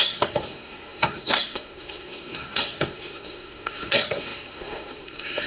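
Irregular sharp metallic clinks and knocks, about eight in all, from a folding table's metal leg bar and fittings being handled and fitted back onto its rotocast plastic tabletop during reassembly.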